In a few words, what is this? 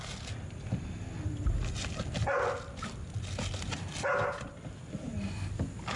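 dog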